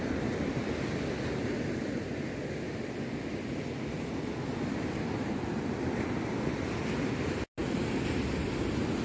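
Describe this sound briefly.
Sea waves breaking and washing up a sandy beach, with wind buffeting the microphone.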